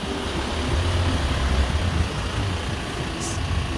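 A van's engine running close by as it pulls up and stops, a low rumble that swells about a second in and eases toward the end.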